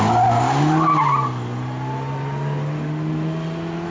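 Moskvich rally car sliding through a gravel bend, its tyres scrabbling and skidding on the loose surface for about the first second and a half. Its engine then pulls hard away, the note climbing steadily as it accelerates.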